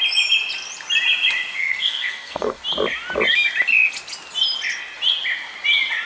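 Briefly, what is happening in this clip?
Many birds chirping and calling at once, with quick overlapping chirps that rise and fall.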